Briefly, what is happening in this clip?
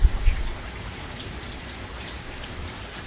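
Steady heavy rain pattering down.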